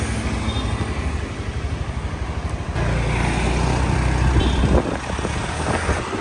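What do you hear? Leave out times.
Motor scooter on the move: its engine running under a loud low rumble of wind across the microphone. The sound changes abruptly a few times as short riding clips cut together.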